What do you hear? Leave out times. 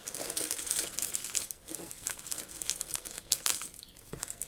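Plastic packaging crinkling in irregular bursts as plastic-sleeved notebooks and a bubble-wrap mailer are handled and lifted out of a cardboard box.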